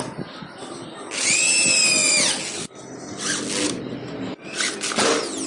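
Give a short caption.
Corded electric drill spinning up with a brief rising whine.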